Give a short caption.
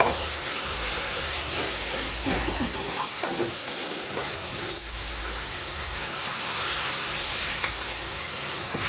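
Chili paste and sauce sizzling in a wok while a metal spatula stirs and scrapes, with sharp clicks of the spatula against the pan.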